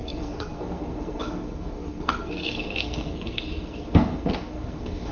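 Glass beer mug set down on a table with a sharp knock about four seconds in, after a few small clicks and clinks as the beer is drunk, over a steady low background hum.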